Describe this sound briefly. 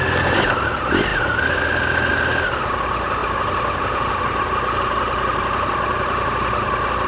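Aprilia Tuono motorcycle engine running as it is ridden, heard from a camera mounted on the bike.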